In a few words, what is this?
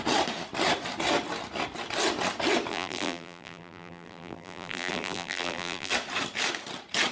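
hand saw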